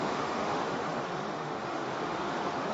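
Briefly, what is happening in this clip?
Steady wash of ocean surf breaking, mixed with wind on the microphone.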